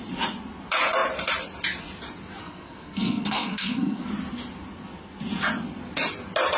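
A plastic water bottle set down on and knocking against a shelf: sharp clunks and taps in three short groups, a second or two apart.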